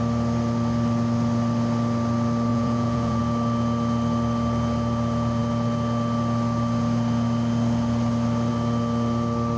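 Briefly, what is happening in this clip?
Thermoforming machine running: a steady mechanical hum with several held tones that does not change.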